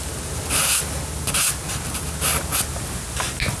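Compressed charcoal stick scratching across drawing paper in several short, faint strokes as shading is laid in.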